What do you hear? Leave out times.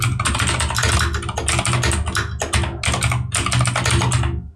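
Typing on a computer keyboard.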